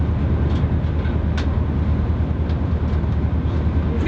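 Class 221 Voyager diesel train running, heard from on board: a steady low engine hum and rumble with a few faint clicks.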